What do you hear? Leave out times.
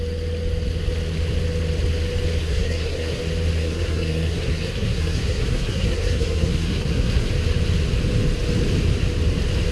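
Boat's outboard motor running slowly.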